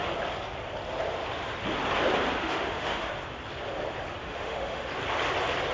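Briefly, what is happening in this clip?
Water splashing in an indoor swimming pool, echoing off the hall.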